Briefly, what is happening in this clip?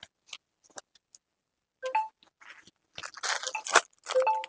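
Rustling and crinkling of folded sarees being handled and set down on a display.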